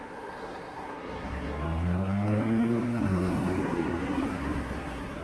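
Street traffic, with a city bus's engine passing close by: its engine note rises in pitch and then falls, loudest about halfway through.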